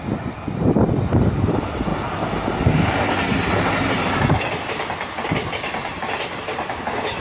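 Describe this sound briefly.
Indian Railways passenger train passing close at speed. It starts as an uneven rumble as the train nears.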